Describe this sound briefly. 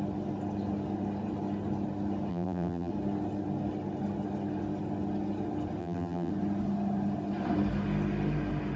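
Hoover Nextra HNWL 7146 front-loading washing machine in its wash phase, with a duvet in the drum: the motor hums steadily as the drum tumbles the wet load, with water sloshing.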